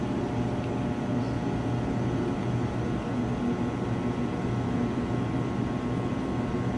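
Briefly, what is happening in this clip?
Steady hum and air noise of running lab equipment around a scanning electron microscope.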